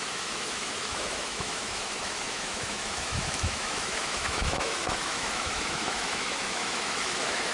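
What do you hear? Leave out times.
Steady rushing of a waterfall and stream falling into rock pools.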